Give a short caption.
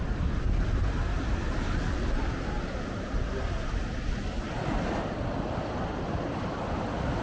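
Small waves breaking and washing up on a sandy shore, a steady wash of surf.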